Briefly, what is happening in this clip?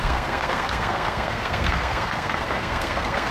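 Steady rain falling.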